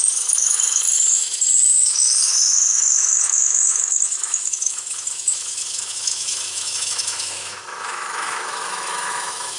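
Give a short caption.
A Veritas 3/8-inch dowel maker cutting a square wooden blank into a round dowel as the blank spins on a wood lathe.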